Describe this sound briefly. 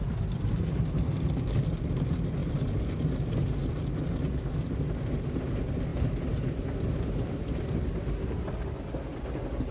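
Automatic cloth car wash heard from inside the car: cloth brushes scrubbing and slapping over the body and windows while water spray pelts the glass. It starts suddenly and stays loud and steady, like heavy rain on the roof.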